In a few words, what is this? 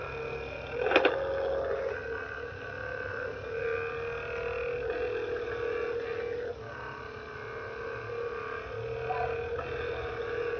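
massage gun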